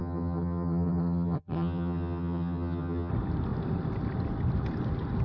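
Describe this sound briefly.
Water rushing and splashing steadily along the hull of a small inflatable boat under way on an electric trolling motor, with a faint steady whine.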